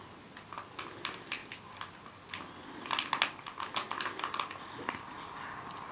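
Fingers pressing and rubbing on the film-wrapped pouch of a swollen flat laptop battery cell, giving faint, irregular crinkling and clicking as the trapped gas is squeezed out through pin-pricked holes.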